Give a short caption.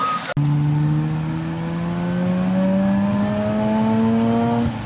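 The turbocharged flat-four engine of a 2004 Subaru Forester XT, heard from inside the cabin while driving.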